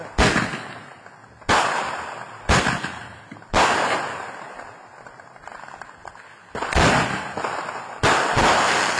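Aerial fireworks firing: a run of sharp bangs about a second apart, then a pause, then a quicker cluster of bangs near the end. Each bang trails off in a short echo.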